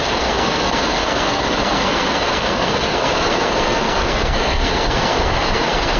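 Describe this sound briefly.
River current flowing past, a steady rushing and gurgling of water.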